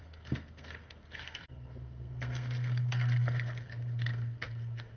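Dry sweet-potato-starch glass noodles being laid into a shallow aluminium tray and pressed down, a scatter of light crackles and clicks, with the plastic bag crinkling. A steady low hum starts just under two seconds in.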